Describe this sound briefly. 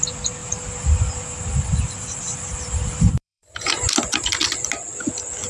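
Steady high-pitched insect chorus.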